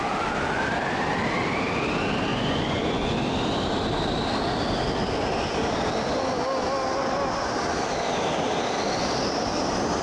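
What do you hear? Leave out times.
Snow tube sliding fast down a packed-snow tubing lane: a loud, steady rushing of the tube scraping over snow and wind buffeting the microphone.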